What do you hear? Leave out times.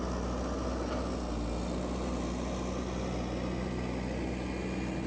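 JCB backhoe loader's diesel engine running under load while the front bucket works the soil, the engine note shifting a little.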